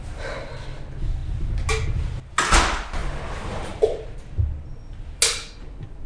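A few small knocks and clicks of movement, with a louder scuffing knock about two and a half seconds in. Then, about five seconds in, a sharp snap with a short hiss: a drinks can being pulled open.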